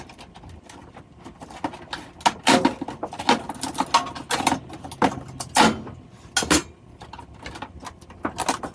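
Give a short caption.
Irregular small clicks, taps and scrapes of hands and a screwdriver working on a 30-inch Apple Cinema Display's LCD panel, its metal frame and plastic parts being unscrewed and pried apart.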